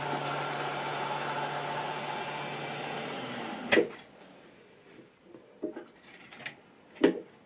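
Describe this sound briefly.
Model railway train running along the track: a steady motor whine, with tones that slide upward, over the rumble of wheels on the rails.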